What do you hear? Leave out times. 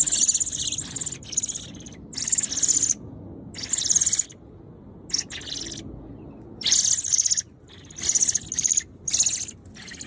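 Thirteen-day-old American robin nestlings begging for food from a parent at the nest.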